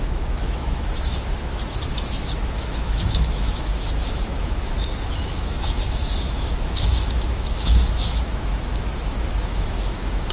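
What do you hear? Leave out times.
Small wood fire crackling with scattered snaps inside an IKEA hobo stove, with a few quick clusters of snaps.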